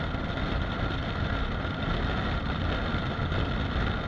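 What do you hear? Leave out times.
Honda CRF250 Rally's single-cylinder engine running steadily at highway cruising speed, mixed with wind rush on the microphone. The engine and wind noise hold an even level with no changes in speed.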